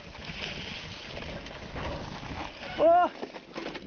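Mountain bike rolling fast down a leaf-strewn dirt trail: steady wind buffeting the handlebar-mounted camera's microphone, over tyre rumble on dirt and leaves. About three seconds in comes a short, loud yell.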